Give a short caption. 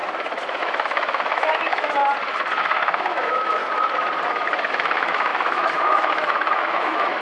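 UH-60J rescue helicopter hovering, with its rotors and turbines making a loud, steady noise throughout.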